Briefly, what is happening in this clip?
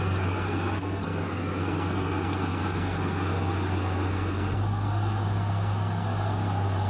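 Komatsu D53A crawler bulldozer's diesel engine running steadily while it pushes soil with its blade.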